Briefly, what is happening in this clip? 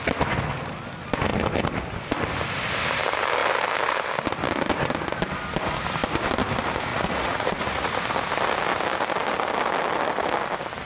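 Fireworks display from barges on a lake: a dense, continuous barrage of overlapping bangs and crackling from shells bursting in the air and low over the water, with a couple of brief lulls.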